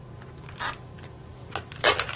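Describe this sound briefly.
Inflated 260 latex modelling balloon being twisted and worked by hand.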